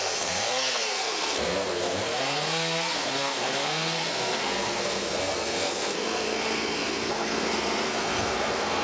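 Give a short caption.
Chainsaw cutting into a log, its engine pitch swelling up and down over and over as the throttle is worked and the chain bites, in two stretches with steadier running between them.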